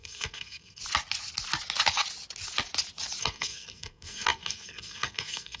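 Trading cards being flipped through by hand from a freshly opened booster pack: faint, irregular clicks and soft swishes as each card slides off the stack, about one to three a second.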